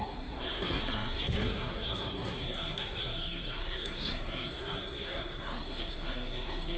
Changhua Station, Changhua City - At the station platform
At the station platform, The train passes by, Station Message Broadcast, Train arrives and leaves